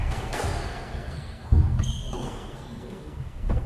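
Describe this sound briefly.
Squash being played.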